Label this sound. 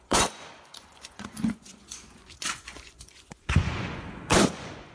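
gunshots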